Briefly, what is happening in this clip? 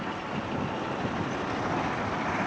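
Diesel single-decker bus running as it pulls past, over general street traffic, with wind rumbling on the camcorder microphone.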